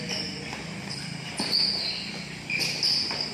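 Futsal shoes squeaking on the court in short, irregular squeals, with a few knocks of the ball being kicked; the loudest knock comes about one and a half seconds in.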